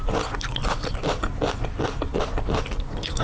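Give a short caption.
Close-miked chewing of a mouthful of fish roe: a rapid, uneven run of small crackling pops and crunches.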